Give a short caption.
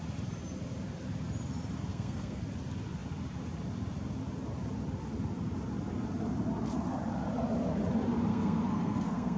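Steady traffic noise from the road.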